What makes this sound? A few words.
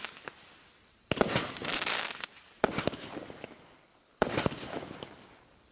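firework cake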